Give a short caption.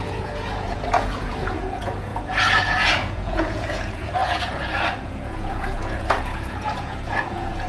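Kadhi being stirred with a long metal spatula in a large metal pot: the thin liquid sloshes in several short swishes, with a few sharp knocks of the spatula against the side of the pot.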